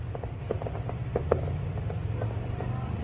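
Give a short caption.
Fireworks display heard from a distance: many short pops and crackles from bursting shells over a steady low rumble.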